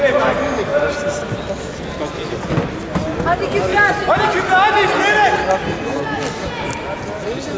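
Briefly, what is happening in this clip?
People's voices in a large, echoing sports hall: spectators talking and calling out.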